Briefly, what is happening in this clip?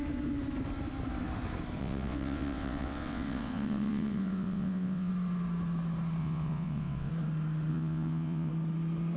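Sport motorcycle engine at speed, heard close to its exhaust silencer.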